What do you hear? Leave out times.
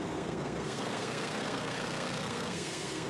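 AC-130 gunship in flight.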